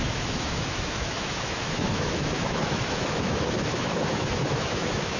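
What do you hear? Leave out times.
Steady rain hissing under long rolling thunder.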